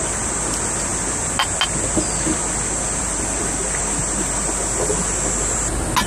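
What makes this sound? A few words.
insect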